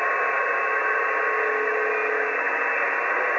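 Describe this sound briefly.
Cobra 148 GTL CB radio receiving skip: a steady rush of static from its speaker, with several steady whistling tones of different pitches that come in and drop out.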